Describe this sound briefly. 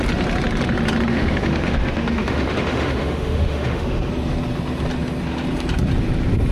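Heavy earthmoving machine's engine running steadily while it covers a culvert pipe with dirt.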